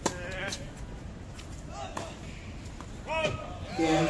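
A tennis ball being struck, with a sharp crack about a third of a second in and a few lighter knocks later. Short voices and calls come in between.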